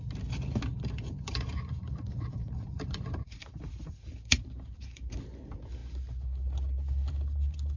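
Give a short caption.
Hands working plastic wiring connectors into car console trim: scratching and rustling of plastic.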